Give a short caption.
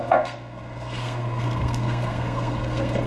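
Two sharp glassy clinks close together as a glass mason jar with a metal straw is handled on a countertop, over a steady low hum.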